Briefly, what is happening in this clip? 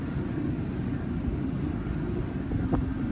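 Bass boat's outboard motor running under way.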